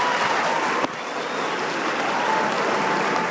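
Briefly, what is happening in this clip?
Audience applauding steadily.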